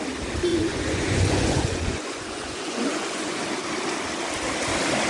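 Sea waves washing onto the shore, a steady surf noise that swells about a half to one and a half seconds in, with low wind rumble on the microphone.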